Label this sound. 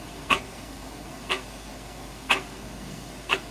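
clock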